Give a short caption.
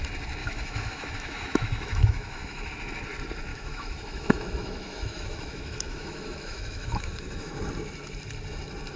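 Underwater sound through a submerged camera.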